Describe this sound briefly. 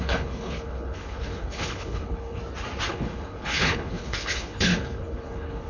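Scattered knocks and clicks of objects being handled.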